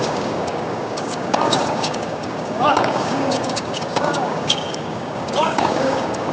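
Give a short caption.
Tennis rally on a hard court.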